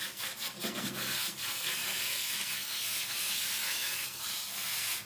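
Hands scrubbing a small dog's wet coat in a plastic tub of water: steady rubbing that stops about five seconds in.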